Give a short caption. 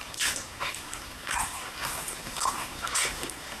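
A person chewing mouthfuls of rice and mutton curry eaten by hand, close up.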